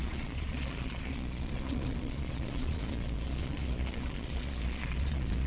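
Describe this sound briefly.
Wind buffeting the microphone and road noise from riding a bicycle along a country road, with a steady low hum in parts.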